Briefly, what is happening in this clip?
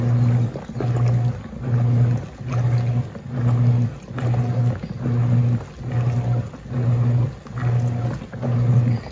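Wanke Sally semi-automatic washing machine agitating a load.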